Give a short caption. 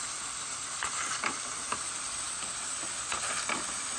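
Water rushing steadily down plastic rain-gutter chutes, with wooden balls knocking against the gutters in irregular sharp clacks.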